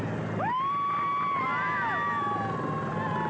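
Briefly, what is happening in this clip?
Helicopter coming in to land, its rotor and engine noise loud and steady.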